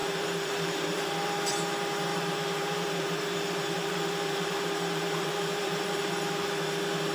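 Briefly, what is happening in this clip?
A concrete slipform paver running with a steady machinery hum and a held tone.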